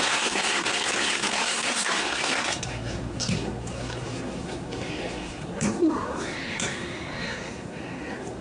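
Noodles hissing in a pan on a gas stove for about three seconds, then fork clinks against ceramic bowls as two people eat, three sharp clicks spread over the next few seconds.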